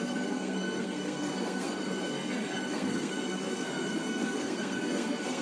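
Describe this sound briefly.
Vande Bharat Express electric multiple-unit train rolling slowly out of the station with a steady hum and wheel rumble.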